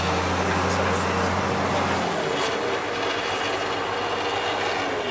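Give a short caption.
Diesel engine and winch of a cable yarder running steadily under load while hauling a carriage and its load along the skyline.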